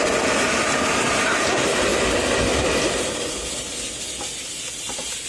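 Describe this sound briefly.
Air fryer fan running with a steady whooshing hiss.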